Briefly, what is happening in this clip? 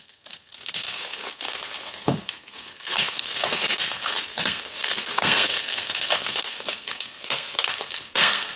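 Dry leaves, twigs and brush crackling and crunching underfoot, with scattered sharp snaps.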